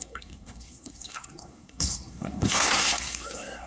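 Pool water splashing: a sudden splash about two seconds in, followed by a louder rush of splashing water lasting under a second, with a voice briefly near the end.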